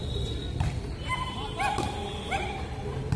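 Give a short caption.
Volleyball being struck during a rally.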